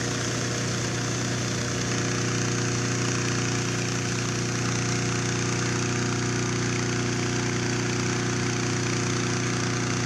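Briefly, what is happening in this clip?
Small engine running at a steady, unchanging speed, close and loud.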